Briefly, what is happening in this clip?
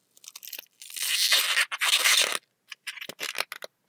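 A thin 160 latex twisting balloon being twisted and rubbed between the hands.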